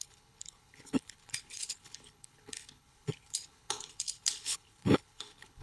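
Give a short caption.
Irregular small clicks, clinks and snips of close-up handwork: needle-nose pliers working small metal pins out of a model ship's hull, and the model's small parts and rigging tapping and rattling against a plastic tray.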